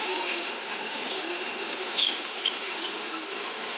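Small hand-tool work on an aluminium motorcycle engine crankcase, with one sharp metallic click about two seconds in.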